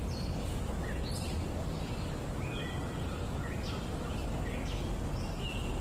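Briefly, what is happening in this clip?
Outdoor rural ambience.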